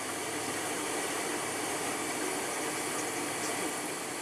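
Steady cabin drone of a Boeing 747-400 taxiing with its jet engines at idle, heard from inside the passenger cabin, with a constant low hum under an even rushing noise.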